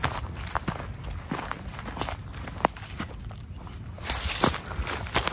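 Footsteps through dry grass and fallen leaves, with irregular crackles and snaps of dry vegetation underfoot and a louder rush of noise about four and a half seconds in.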